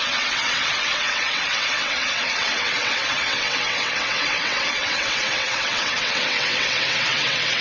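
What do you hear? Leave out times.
Large vertical band saw ripping a log lengthwise: a steady cutting noise over the low hum of its drive motor.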